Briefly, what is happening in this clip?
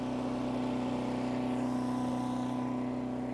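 Harbor Freight gas chipper shredder running steadily, its engine note even throughout.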